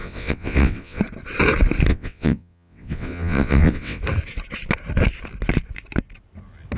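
Irregular knocks, clicks and scrapes on a plastic kayak hull, picked up by a camera mounted on the kayak while a freshly landed bass is handled aboard. The sound cuts out completely for a moment just under two and a half seconds in.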